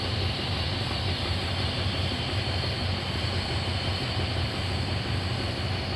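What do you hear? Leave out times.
GEA-class GE diesel-electric locomotive standing with its engine running, a steady low rumble.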